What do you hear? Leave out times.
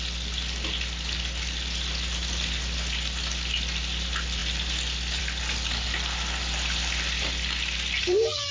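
Food sizzling as it sears in a hot frying pan on a gas stove: a steady hiss with scattered small crackles and pops.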